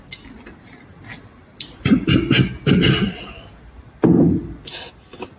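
A man clearing his throat and making mouth noises close to the microphone after a drink, in two loud bouts, with a few small clicks before them.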